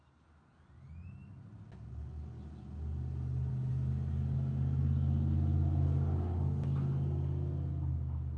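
Low, steady engine rumble that swells over the first few seconds and then holds at one pitch.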